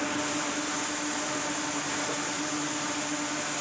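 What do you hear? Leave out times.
Ring spinning frames running in a spinning mill: a loud, steady machine whir and hiss with a constant hum underneath.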